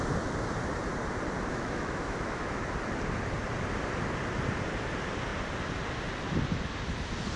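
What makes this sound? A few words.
ocean waves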